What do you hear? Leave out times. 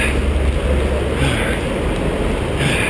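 Wind buffeting a chest-mounted action-camera microphone on a running jogger.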